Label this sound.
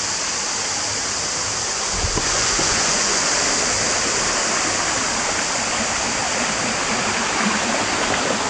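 stream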